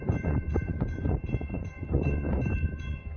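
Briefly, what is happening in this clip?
Grade-crossing warning bell ringing steadily as a BNSF freight train approaches.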